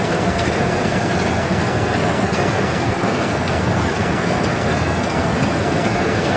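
Industrial tobacco cutting machine running, its blades chopping leaf tobacco: a steady, loud mechanical noise with faint rapid ticking over it.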